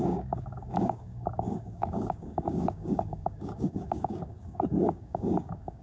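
Cloths rubbing and scrubbing on a car's floor carpet to wipe up spilled paint: irregular scuffing with many sharp little knocks close by.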